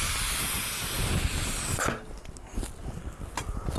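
Air hissing steadily out of a car tyre through its open valve stem with the valve core removed, deflating it. The hiss cuts off sharply with a knock about two seconds in, and a few light knocks follow.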